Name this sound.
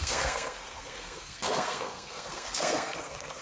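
water splash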